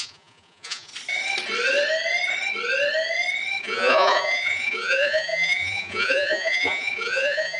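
Fire-alarm sound: rising whooping sweeps repeating a little under two times a second, starting about a second in after a couple of faint clicks. A short louder burst cuts across it about four seconds in.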